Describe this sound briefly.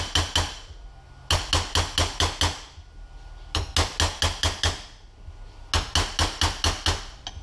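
Hammer tapping on a punch, metal on metal, to drive a new oil seal into a Mazdaspeed 6 transfer case in place of a seal driver. Short runs of quick light taps, several to a run.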